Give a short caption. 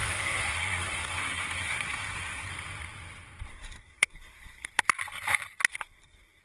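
Wind rushing over the camera's microphone as a skydiver descends under a parachute canopy, fading as the canopy slows for landing.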